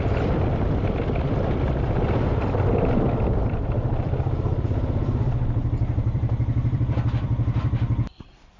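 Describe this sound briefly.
ATV engine running steadily while driving over grass, with a strong low hum.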